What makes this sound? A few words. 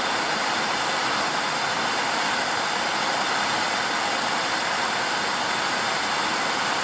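blowtorch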